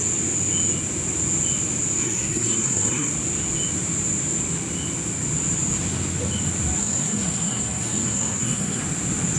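Steady high-pitched insect chorus, with short faint chirps about once a second.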